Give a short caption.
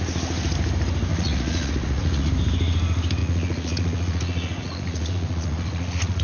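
A steady low motor hum, with a few faint clicks and scrapes of hands handling a hooked fish and a plastic box.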